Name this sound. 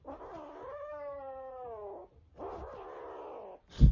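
cat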